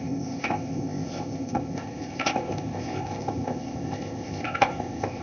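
Wooden slotted spatula stirring thickening coconut cream in a stainless steel saucepan, with light irregular knocks and scrapes against the pan, one louder knock near the end.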